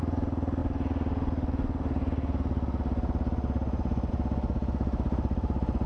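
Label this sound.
motorcycle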